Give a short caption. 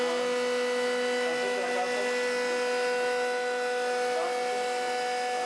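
Reverse osmosis desalination plant running: a loud, steady machine hum with an even pitched whine from its pumps and motors.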